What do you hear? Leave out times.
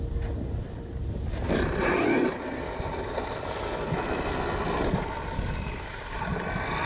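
Electric motor of a KTM Freeride E-XC enduro bike whining while riding.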